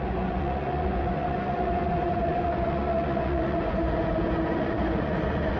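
Hokuriku Shinkansen bullet train approaching the station. Its low rumble grows slowly louder, with a held whine that sinks slightly in pitch.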